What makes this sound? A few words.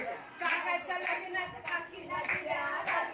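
hand clapping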